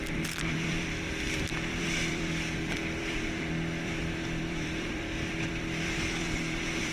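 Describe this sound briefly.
Motorboat engine running steadily under wind and rushing spray as the open boat pounds through choppy water. Sharp slaps come as the hull hits waves.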